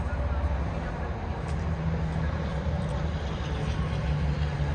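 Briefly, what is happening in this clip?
Steady low engine hum of machinery running, with indistinct voices in the background.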